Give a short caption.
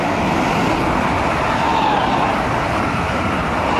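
Electric multiple unit passing through the station at speed.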